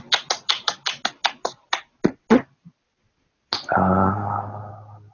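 A quick, even run of sharp clicks, about five a second, ending on two louder ones about two seconds in. Then comes one more click and a short hummed "hmm" from someone thinking.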